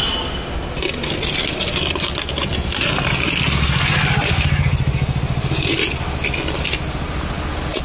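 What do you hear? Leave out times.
Plastic stretch wrap and packing tape being pulled and torn off a wrapped spoked wheel rim: irregular crackling and scraping.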